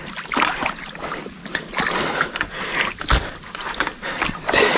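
Footsteps squelching and sloshing through wet mud and shallow water on a drained pond bed, irregular, with a heavier thud a little past three seconds in.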